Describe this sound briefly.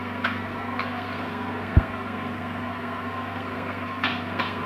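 A steady low hum with many light, sharp clicks and ticks scattered irregularly over it, some coming in quick little clusters.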